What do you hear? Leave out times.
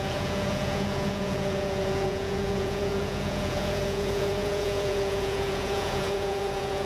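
Claas Jaguar 870 forage harvester chopping standing corn under load, a steady drone with a held whine that wavers slightly in pitch. It is mixed with the engine of the Massey Ferguson tractor pulling the dump wagon alongside.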